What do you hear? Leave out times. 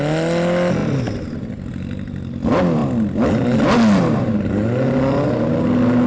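Two Suzuki Hayabusa inline-four engines blipping the throttle.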